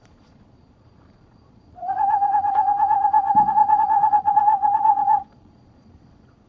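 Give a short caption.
A person whistling owl calls to lure owls: four calls that jump up and slide slowly down in pitch.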